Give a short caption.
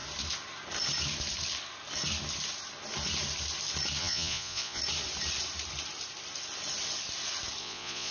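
Vacuum cleaner hose sucking up pink salt crystals, coins and plastic beads from carpet.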